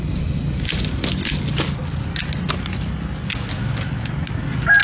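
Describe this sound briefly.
Pruning shears snipping small shoots off a fig tree trunk.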